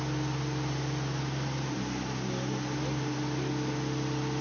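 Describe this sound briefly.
Remote-controlled demolition robot running with a steady drone from its power pack and hydraulics.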